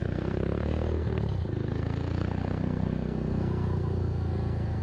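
Motorcycle engine running under way: its pitch climbs, drops sharply about one and a half seconds in, then holds steady.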